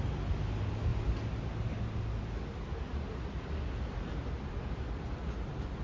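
City street traffic: a steady rumble of car engines and tyres. A low engine drone fades out about two seconds in.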